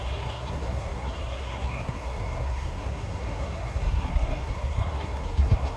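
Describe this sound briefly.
Birds calling in the open.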